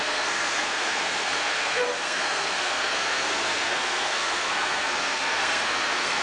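Steady hiss of high-pressure water sprays showering the logs on a loaded log truck as it passes through the wash.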